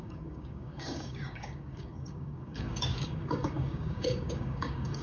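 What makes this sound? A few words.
utensils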